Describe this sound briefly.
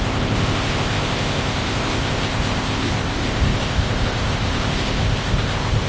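Whitewater of a fast mountain stream rushing over boulders.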